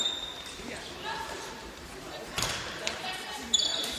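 Handball game in a sports hall: players' voices calling on court and a handball thudding on the hall floor, echoing in the large room, with a sharp knock about two and a half seconds in and a few short high squeaks.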